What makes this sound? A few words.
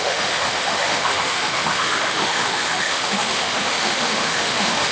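steam train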